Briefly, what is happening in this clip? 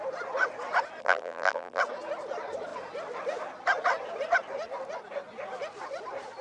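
Dogs barking and yelping in short, sharp calls, over and over.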